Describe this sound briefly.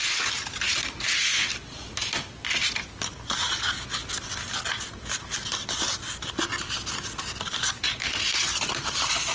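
Card stock being folded and creased by hand, with a bone folder drawn along the folds: irregular papery rustles, scrapes and rubs.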